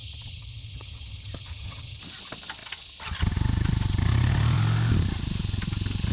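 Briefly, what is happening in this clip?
Insects hum in the background.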